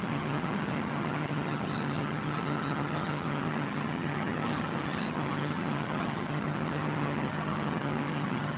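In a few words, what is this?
ambient noise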